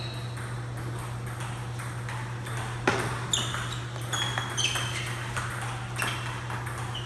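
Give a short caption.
Table tennis balls being struck by rubber paddles and bouncing on the tables: irregular sharp clicks, many with a brief high ping.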